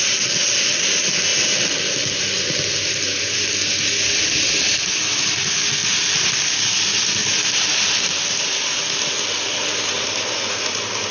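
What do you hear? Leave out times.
N-gauge model trains running on TOMIX superelevated track: a steady hiss-like rolling noise of the trains going round the layout.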